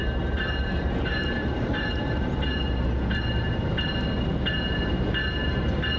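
Diesel locomotive rumbling as it rolls slowly into the platform, the rumble swelling as it draws near. Over it, a bell-like tone rings steadily, about three times every two seconds.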